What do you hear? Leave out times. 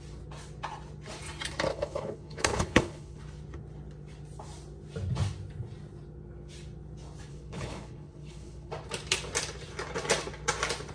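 Kitchen handling sounds: scattered clicks and knocks of things being picked up and set down.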